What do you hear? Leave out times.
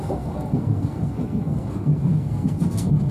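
Inside a moving InterCity 125 (Class 43 HST) Mark 3 passenger coach: a steady low rumble of the wheels running on the rails.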